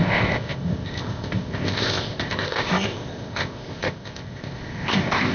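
A door being opened and footsteps in sandals on a wooden deck: a few scattered clicks and knocks, the sharpest of them about three and a half to five seconds in, over handling rustle.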